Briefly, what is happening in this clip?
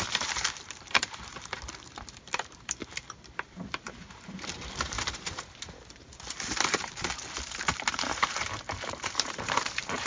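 Plastic wrap on a cardboard parcel crinkling and rustling in irregular bursts as it is handled.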